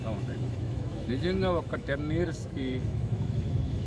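A man speaking in short bursts over a steady low rumble of a motor vehicle running nearby.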